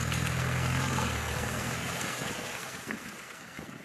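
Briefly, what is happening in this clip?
Land Rover Discovery off-road 4x4 engine running under load as it drives through mud and past, with tyre and mud noise.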